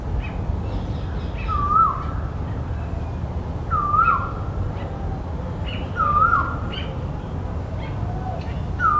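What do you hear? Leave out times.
Asian koel calling.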